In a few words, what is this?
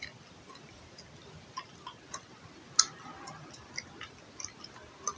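gum chewing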